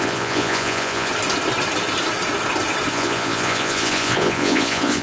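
Mains water rushing steadily through the pipework into a bucket at full flow. About four seconds in there is a single sharp snap as the pressure builds on the loosely fitted compression stop end, and the rush of water dies away within the next second as the supply is cut off.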